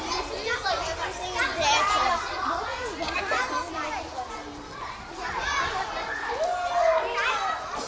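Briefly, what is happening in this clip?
A crowd of children playing in a schoolyard: many high children's voices calling and shouting over one another, with no single voice standing out, over a low steady rumble.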